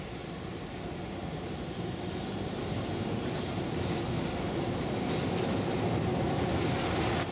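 Yellow articulated Stadler Tango tram passing close by: a steady rumble of wheels on rails with a faint high whine. It grows slightly louder as it goes by, then drops off suddenly near the end.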